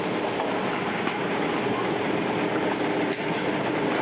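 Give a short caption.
Five-gallon water-bottle washing machine running, a steady din of machinery and spraying water.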